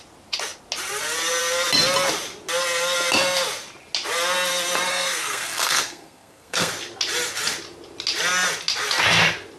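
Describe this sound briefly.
Small electric motors of a radio-controlled Huina toy excavator and dump truck whining in many short start-stop bursts, the pitch rising and falling as the motors speed up and slow down while the arm, bucket and dump bed move.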